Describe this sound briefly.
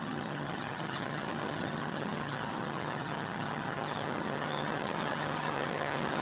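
Many small birds chirping in short, quick notes over a steady low background noise.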